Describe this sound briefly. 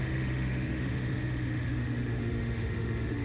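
Ramphos amphibious trike's engine and pusher propeller running steadily in level flight, a loud even drone with only slight shifts in pitch.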